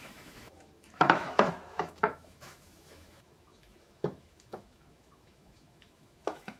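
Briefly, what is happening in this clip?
Kitchen clatter of a spoon, pot and dishes being handled.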